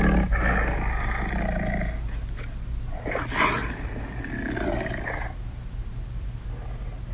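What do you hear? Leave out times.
Recorded tiger calls coming from an augmented-reality 3D tiger: two long, rough calls.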